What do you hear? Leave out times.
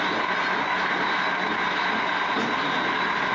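Large metal-turning engine lathe running steadily, giving a constant mechanical whine with several held tones over a low hum.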